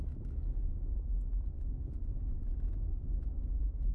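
Steady low rumble of a moving car, road, engine and wind noise together, with a few light clicks scattered through it.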